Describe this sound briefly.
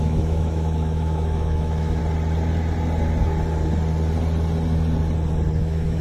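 Small boat motor running steadily at a constant low speed, a continuous even hum.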